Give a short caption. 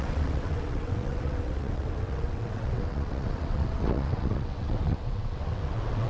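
Wind buffeting the camera's microphone as a steady low rumble, over faint city street traffic.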